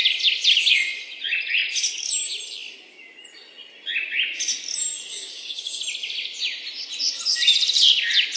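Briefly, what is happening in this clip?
Birds singing: phrases of rapid, high chirps and trills, with brief lulls between them.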